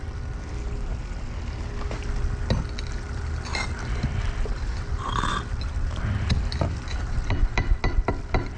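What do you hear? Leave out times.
Pavers being pried loose with a long-handled flat scraper: metal scraping and clinking against stone and grit.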